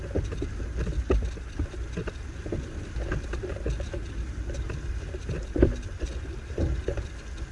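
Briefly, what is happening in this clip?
Wind buffeting a microphone mounted on a windsurf boom, with rushing water and irregular sharp clicks and knocks, as a windfoil board sails on its hydrofoil.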